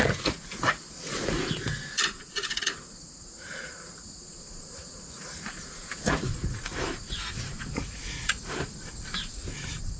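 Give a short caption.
Scattered metal clinks and knocks of hand tools, bolts and a spacer as a new alternator is fitted onto its bracket on a John Deere 2755 tractor engine, a few sharp knocks standing out among quieter handling.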